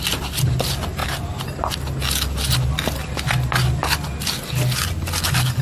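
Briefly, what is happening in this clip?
Pestle pounding and grinding chilies in a cobek mortar for sambal: irregular crunching knocks and scrapes, many short strokes.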